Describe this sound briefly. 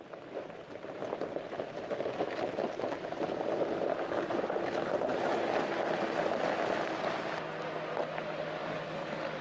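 Fourth-generation Suzuki Jimny rolling slowly over a loose stony track, its tyres crunching and popping on the gravel, with its 1.5-litre four-cylinder petrol engine running low underneath.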